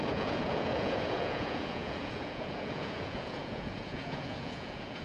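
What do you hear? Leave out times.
A KiwiRail train rolling past.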